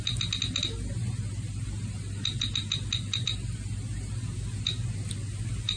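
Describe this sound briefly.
Click wheel of a 5th-generation iPod Nano ticking as it is scrolled through the menu: quiet, crisp clicks, one per menu step, coming in quick runs of several ticks separated by short pauses.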